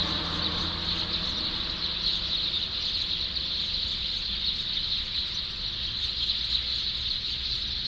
樂德公路, Yuli Township - Birdsong
Birdsong, Traffic Sound, Next to the Agricultural land